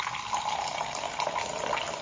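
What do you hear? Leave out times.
Water running in a steady stream and splashing, with a constant pouring tone.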